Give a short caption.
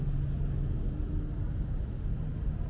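Street traffic.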